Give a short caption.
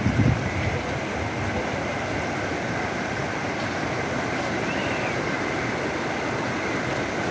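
Shallow rocky stream rushing over boulders: a steady, even rush of water.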